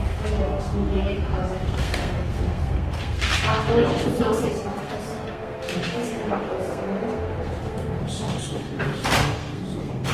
Yerevan, Arménie - Hotel receptionist
The One Way hostel is a cheap and extremely friendly hostel, in the center of Erevan called Kentron, only five minutes to walk to the Republic square. It’s good for backpackers. During this late evening, a concert is occurring on Charles Aznavour square. The friendly receptionist is explaining the day to the substitute doing the night.